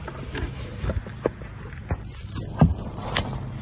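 Handling noise from a phone being moved and propped in place: scattered small knocks and rustles, with one sharp knock near three seconds in.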